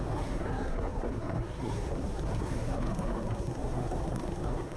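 Steady wind rushing over the microphone of a moving motorcycle, with engine and road noise underneath.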